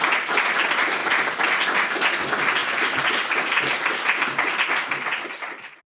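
Audience applauding steadily after a lecture, a dense patter of many hands clapping that cuts off abruptly about five and a half seconds in.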